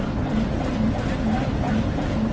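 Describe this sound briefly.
Roundhouse turntable slowly turning with the Em-class steam locomotive 710-46 on it.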